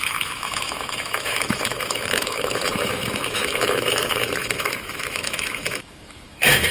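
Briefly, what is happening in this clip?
Water poured from an electric kettle into a bowl.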